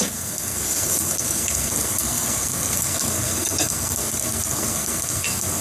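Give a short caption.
Black sea bream head and bone pieces (ara) shallow-frying in oil in a frying pan for karaage: a steady sizzle with constant fine crackling.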